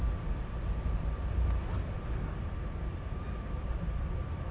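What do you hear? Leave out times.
Cabin noise of a SEPTA Regional Rail electric train under way: a steady low rumble with a thin steady whine above it and a few faint clicks.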